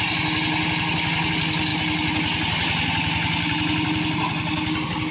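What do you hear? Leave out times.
Engine of a two-wheel hand tractor rigged as a grass mower, running steadily as it works through the undergrowth.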